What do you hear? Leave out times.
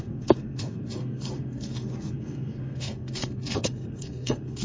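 Cleaver slicing a red bell pepper on a wooden cutting board.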